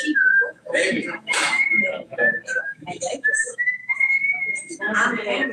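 A person whistling a tune in held notes that step up and down in pitch, with one longer note slightly rising about four seconds in, over people talking.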